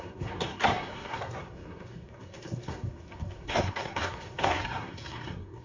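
Young labradoodle puppies playing and scuffling in a pen, with a run of knocks and taps from their paws and toys, bunched about half a second in and again around three and a half and four and a half seconds in.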